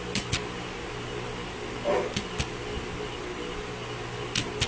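Sharp clicks in quick pairs, three times about two seconds apart, over a steady low hum: repeated double-clicking on a device, trying to get something that won't open to open.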